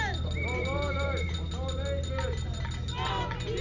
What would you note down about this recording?
Demonstration against Detention Centrum. Recorded w/ Parabolic Dish Dodotronic.